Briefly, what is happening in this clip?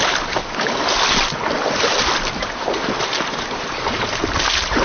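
Fast-flowing creek water rushing steadily, with scattered rustles and gusts of wind buffeting the microphone.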